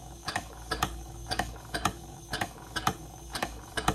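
Model horizontal mill steam engine running on compressed air, its snap-action poppet valve gear clicking sharply and evenly, about twice a second and often in quick pairs.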